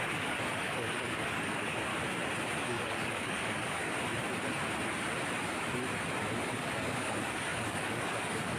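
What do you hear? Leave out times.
Floodwater of the swollen Cauvery River rushing past in a steady, unbroken noise.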